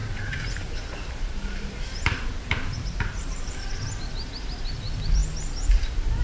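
A basketball bouncing three times on a concrete court, sharp knocks about half a second apart, followed by a quick run of short high chirps from a bird.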